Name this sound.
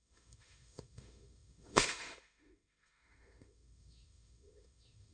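whip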